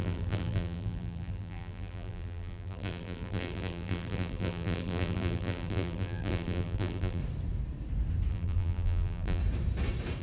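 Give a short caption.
Freight train's covered hopper cars rolling over railroad diamond crossings.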